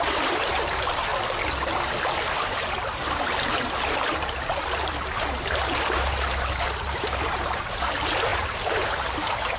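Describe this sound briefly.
Steady sound of running water, like a flowing stream, rising and falling slightly in level, used as the background bed of a subliminal audio track.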